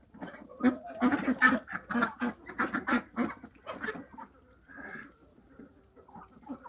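Domestic ducks quacking: a quick run of short quacks over the first few seconds, then a single quack about five seconds in.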